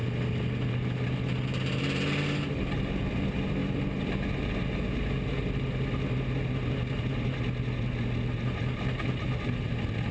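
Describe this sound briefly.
Bomber-class dirt-track race car's engine heard from inside the cockpit, running hard at a steady pitch.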